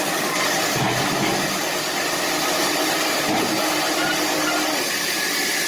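Band sawmill running with a loud, steady mechanical noise from its drive and blade. The noise cuts in abruptly just after the start.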